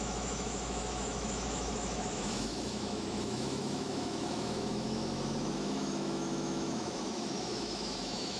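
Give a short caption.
Detroit Diesel DD15 inline-six truck diesel running on a test stand.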